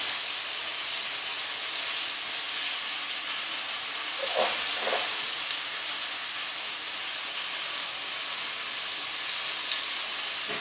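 Minced garlic, green onions and chicken breasts sizzling steadily in hot olive oil in a skillet, with two brief soft knocks about four and a half seconds in.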